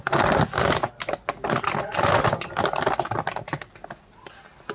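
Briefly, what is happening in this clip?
Washing powder being poured from a plastic Surf Excel packet into a plastic jar: the packet crinkling and the granules running into the jar as dense, irregular crackling.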